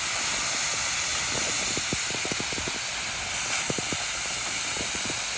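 Fire-heated rocks sizzling in the water of a wooden cooking trough: a steady hiss with scattered small pops through the middle.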